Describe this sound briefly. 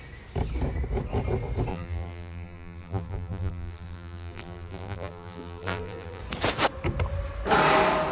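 Close rustling and knocking as a chimpanzee's fur and hands brush against a phone's microphone.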